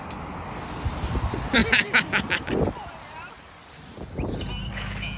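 A car engine idling steadily, with a short burst of laughter about one and a half seconds in.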